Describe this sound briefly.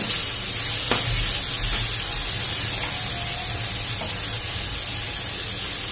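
Shredded cabbage and capsicum sizzling in hot oil in a kadai while a perforated metal spatula stirs them, with a couple of sharp clicks of the spatula against the pan.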